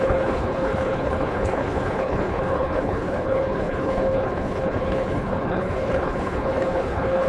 Entering the large hall of the „Fernbahnhof“ at Frankfurt Airport. The echos in this space have a kind of psychodelic effect. There are not many people, the ticket counter is open but very reduced...
Hessen, Deutschland, 24 April 2020, ~17:00